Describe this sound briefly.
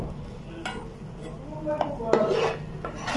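Metal spatula scraping and stirring a bubbling butter, flour and milk white sauce in a frying pan.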